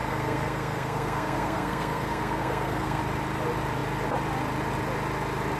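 A small engine running steadily, a continuous even hum, with a single short knock about three and a half seconds in.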